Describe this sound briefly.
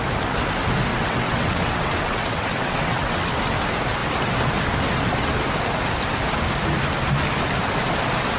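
Steady rain falling, an even hiss without pause, with a few faint ticks.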